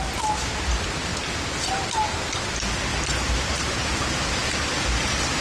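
Forest ambience: a steady hiss of background noise with a bird giving a short two-note call twice, about a second and a half apart, early on the second call's heels, plus scattered light clicks.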